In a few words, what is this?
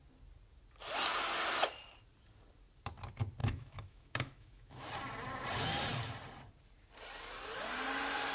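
drill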